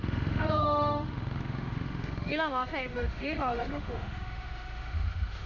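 People's voices calling out and talking over a steady low rumble, after an abrupt cut just after the start.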